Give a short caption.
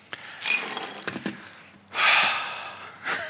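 A man's breathy exhales, like short laughs, three of them.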